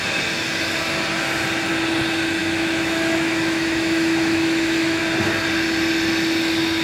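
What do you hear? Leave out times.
Samsung robot vacuum cleaner running as it travels across a tabletop.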